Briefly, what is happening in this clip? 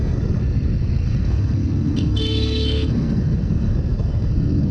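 Motorcycle riding in traffic, its engine and wind on the microphone making a steady low rumble.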